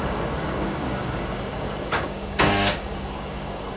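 Clicking of a model train's wheels on the track joints: a faint click, then a louder clack that rings briefly, about two and a half seconds in, over a low steady hum.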